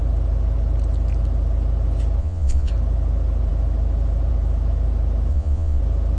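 Steady low hum inside a parked car's cabin, with a couple of faint clicks a little under three seconds in.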